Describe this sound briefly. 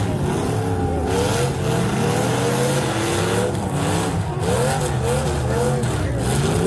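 Stock cars' engines in a demolition derby revving up and falling back again and again as they push against each other, with a few knocks of metal on metal.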